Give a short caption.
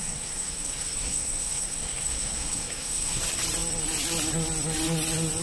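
Insects giving a steady high-pitched drone.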